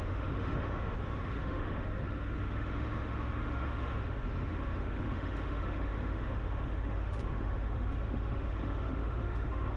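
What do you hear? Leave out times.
Triumph Scrambler 1200 XE motorcycle being ridden, its parallel-twin engine running at a steady, even pitch.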